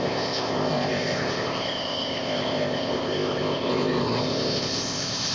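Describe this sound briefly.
Portable fire pump's engine running at low speed.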